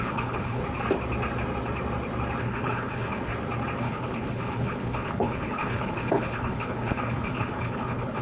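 Steady low machine hum, like a motor or engine running, with a few sharp clicks or knocks, the loudest about six seconds in.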